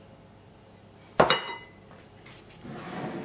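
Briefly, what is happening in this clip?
Kitchen handling sounds around a stainless-steel blender jug. A glass clinks against the jug with a short ring, liquid pours in briefly, and there are knocks and small clatters.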